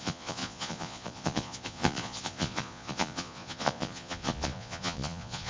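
Hoofbeats of a Friesian horse trotting under a rider on a wet sand arena, a steady rhythm of sharp footfalls.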